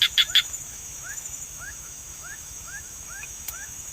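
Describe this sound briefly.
Night insect chorus: a steady, high-pitched cricket trill throughout.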